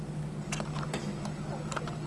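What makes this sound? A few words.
voices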